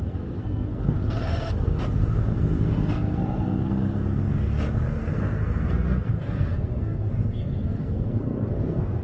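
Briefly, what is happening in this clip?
Street traffic: motorcycle and motorized-tricycle engines passing several times, each rising and falling in pitch as it goes by, over a steady bed of road noise. People talk in the background throughout.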